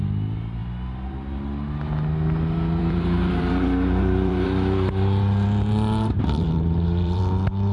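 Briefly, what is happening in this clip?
Road traffic passing close by.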